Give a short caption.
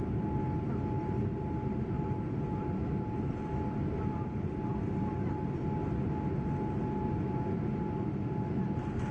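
Inside the cabin of a Boeing 787 Dreamliner on its takeoff roll: a steady deep rumble of the engines and the wheels on the runway, with a thin engine whine held at one pitch above it.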